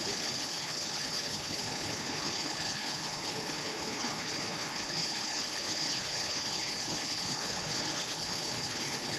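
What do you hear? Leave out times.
Large industrial band saw running steadily as logs are fed through its blade, a loud unbroken machine noise with a strong high hiss.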